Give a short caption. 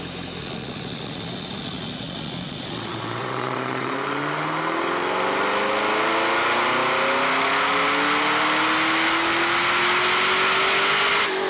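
Cadillac CTS-V's supercharged 6.2 L V8, breathing through a Corsa axle-back exhaust, making wide-open dyno pulls. It runs steadily.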